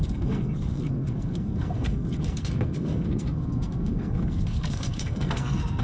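Steady low wind rumble on the microphone, with scattered light knocks and clicks.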